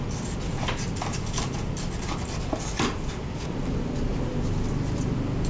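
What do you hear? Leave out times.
Light clicks and taps of a small spoon against spice containers and a stainless steel bowl while spices are measured out.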